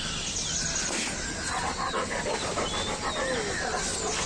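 Labrador retriever panting faintly close to the microphone, with a soft knock about half a second in.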